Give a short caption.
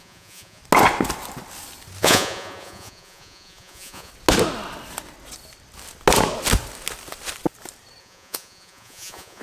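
An axe chopping into a log round.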